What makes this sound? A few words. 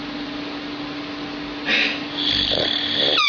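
dog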